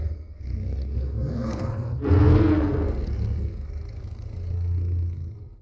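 Godzilla's roar as used in the 2001 film: a deep monster roar that swells again about two seconds in and fades out near the end.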